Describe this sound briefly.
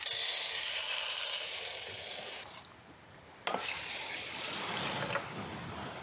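Dry uncooked rice poured from a plastic bag into an aluminium mess tin.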